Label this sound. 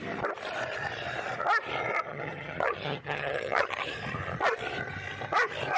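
dog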